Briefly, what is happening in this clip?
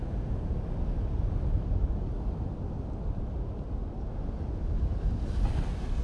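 Surf washing on a sandy beach, with wind buffeting the microphone as a steady low rumble.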